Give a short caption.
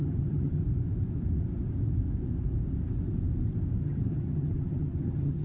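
Jet airliner cabin noise during the climb after takeoff, heard from inside the cabin: a steady, loud low rumble of the engines at climb power and the airflow.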